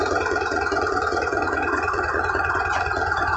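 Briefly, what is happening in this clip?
A Powertrac Euro 55 tractor's diesel engine runs steadily under load, pulling a trolley piled high with sugarcane.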